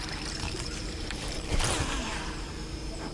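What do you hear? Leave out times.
A rod being cast.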